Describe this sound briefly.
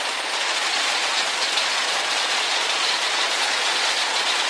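Steady rain falling on a newly built porch roof, heard from beneath it, as an even patter with no letup.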